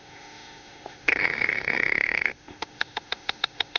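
A Newfoundland puppy snuffling close to the microphone: a raspy, breathy noise lasting about a second, starting about a second in. It is followed by a quick run of light clicks, about seven a second.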